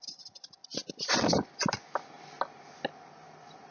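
A quick flurry of small clicks and a brief rustle about a second in, then three single clicks spaced about half a second apart, over a faint steady hum.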